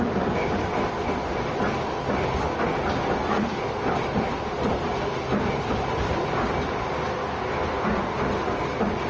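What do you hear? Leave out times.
Tram running along its track, heard from inside the cab: a steady rumble of wheels and motors.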